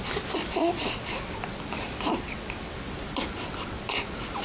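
A young infant cooing: several short, soft coos and breathy vocal noises with a gliding pitch, spaced irregularly with pauses between them.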